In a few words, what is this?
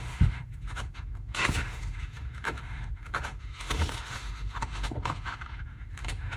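paper pages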